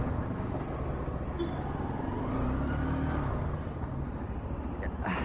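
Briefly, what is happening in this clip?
Hero Xpulse 200's single-cylinder engine running as the motorcycle pulls away and rides off.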